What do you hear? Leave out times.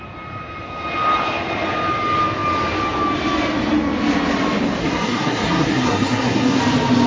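Airbus A320neo's CFM LEAP-1A turbofan engines at takeoff thrust as the jet lifts off and climbs away.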